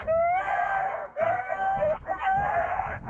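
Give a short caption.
A pack of three-month-old coonhound puppies baying up a tree, their overlapping high-pitched bawls and short chops running together without a break: the young hounds are treeing the raccoon hide pulled up the trunk.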